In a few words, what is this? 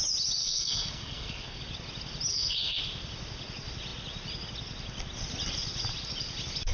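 bird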